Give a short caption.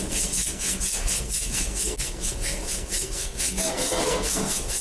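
Small paintbrush rubbing lightly over watercolor paper in many quick, short strokes, the bristles scratching softly on the paper's surface.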